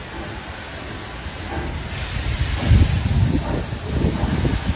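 Steam tank locomotive starting a train, running bunker-first. Steam hisses from about two seconds in, and from about three seconds in a run of heavy exhaust beats comes in as it gets under way.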